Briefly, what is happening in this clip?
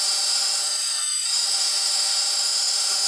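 Micro quadcopter brushless motor with freshly replaced bearings, spinning unloaded with no props at part throttle: a steady high-pitched whine.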